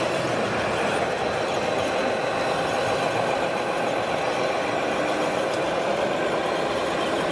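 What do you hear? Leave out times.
Radio-controlled model trucks and machines running on their electric drives, making a steady whine of motors and gearboxes whose pitch wavers up and down with speed.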